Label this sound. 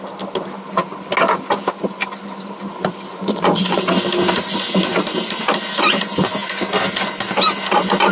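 handling noise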